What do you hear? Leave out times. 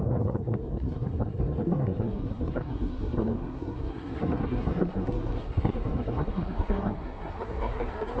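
Wind buffeting the microphone on a moving e-bike.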